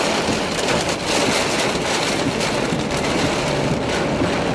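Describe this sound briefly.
Heavy wind-driven rain.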